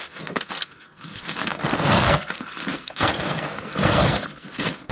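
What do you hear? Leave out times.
Nylon tent fabric and gear crinkling and rustling as a bivy tent is handled and pitched, with many small clicks and taps.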